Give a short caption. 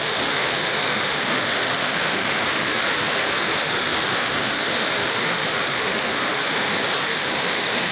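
Floodwater gushing up out of an open storm-sewer manhole in a loud, steady rushing spray, forced up by the pressure of the plugged, overwhelmed storm sewer.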